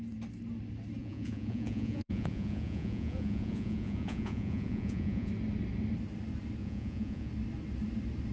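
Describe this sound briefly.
Boeing 777-300ER's GE90 jet engines heard from inside the cabin: a steady whine over a low rumble at low power.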